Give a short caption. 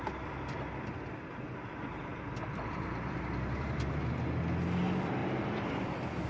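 Engine and road noise inside a lorry's cab while driving, growing louder as the vehicle builds speed.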